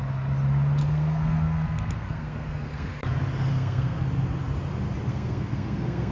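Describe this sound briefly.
Ferrari 458's V8 accelerating hard away from a corner.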